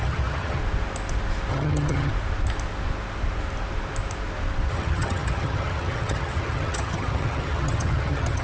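Irregular clicks of a computer mouse and keyboard keys as letters are entered, a few a second, over a faint steady hum.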